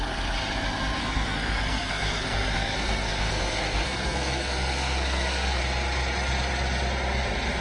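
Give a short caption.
Rescue helicopter flying close by: steady rotor and turbine noise with a low rumble, its whine dipping and rising in pitch as it moves.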